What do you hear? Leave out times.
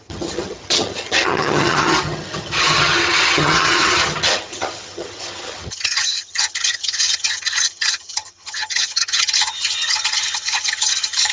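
Clicking, rattling handling noises as a microwave oven is taken apart.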